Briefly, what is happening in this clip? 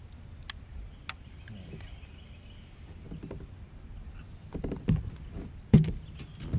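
Irregular knocks and bumps on a plastic fishing kayak while a caught pickerel is handled and unhooked beside the hull, with a few short noisy bursts.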